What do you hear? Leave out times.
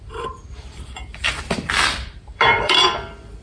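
Steel straight edge being shifted across a cylinder head face: a rubbing scrape.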